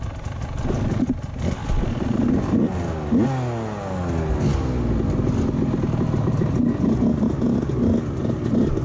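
Motocross bike engine idling, then revving up from about half a second in, its pitch rising and falling through the gears as the bike pulls away, then running on steadily.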